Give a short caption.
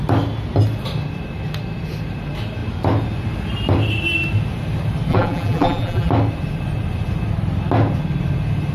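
A butcher's knife chopping raw chicken pieces on a wooden log chopping block.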